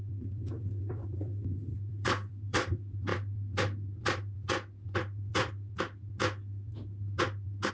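Kitchen knife slicing a peeled banana on a plastic cutting board, the blade tapping the board about twice a second from about two seconds in. Before the cutting, only faint handling sounds of the banana being peeled, over a steady low hum.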